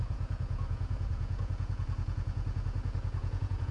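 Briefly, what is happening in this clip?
Honda motorcycle engine running steadily at low road speed, heard from the rider's seat.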